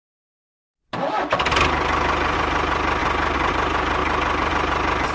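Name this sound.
tractor engine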